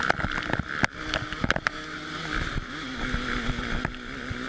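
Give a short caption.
KTM 300 EXC two-stroke single-cylinder enduro engine ridden hard, its revs rising and falling continually, with scattered sharp knocks.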